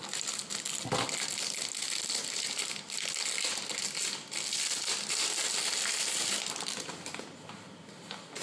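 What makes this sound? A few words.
packaging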